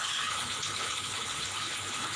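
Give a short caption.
Onion and capsicum sizzling steadily in a wok on a gas stove, with a few sharp clicks of a metal spoon against the pan and the ketchup bowl as ketchup is spooned in.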